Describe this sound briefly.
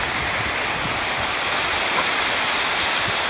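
Mountain waterfall rushing: a steady wash of falling water that grows gradually louder.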